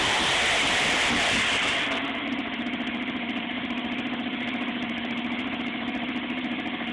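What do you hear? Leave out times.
1985 Honda XR200R's air-cooled four-stroke single-cylinder RFVC engine running on its first start-up while being tuned. It runs at high revs, dipping briefly a few times.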